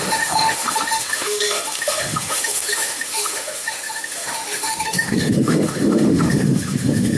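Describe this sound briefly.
Bells on a grazing flock of sheep and goats clinking and ringing irregularly as the animals move.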